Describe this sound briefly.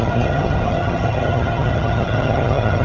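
Union Pacific freight train's diesel locomotives rumbling past close by. A grade-crossing warning bell rings steadily over the rumble throughout.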